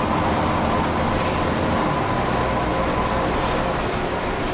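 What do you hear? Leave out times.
Volvo B9TL double-decker bus's six-cylinder diesel engine and drivetrain running under way, heard from inside the upper deck. The engine note shifts in steps several times.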